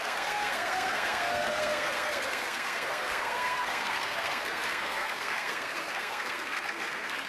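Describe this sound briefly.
Large audience applauding steadily and loudly for the whole stretch.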